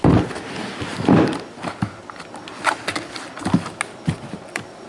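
Sealed, shrink-wrapped trading-card hobby boxes being set down and stacked on a table: two heavy thuds about half a second and a second in, then a few lighter knocks and taps as the boxes are shuffled into place.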